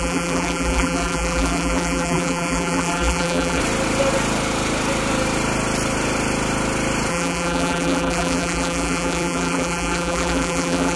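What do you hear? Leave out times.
Electric demolition hammer with a chisel bit hammering steadily into reinforced concrete, chipping away the edge of an opening around the rebar.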